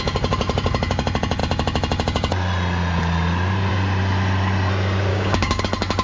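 Hydraulic breaker on a Bobcat MT85 mini track loader hammering a concrete driveway slab in rapid, even blows. The blows stop for about three seconds in the middle while the loader's engine runs steadily, then the hammering starts again near the end.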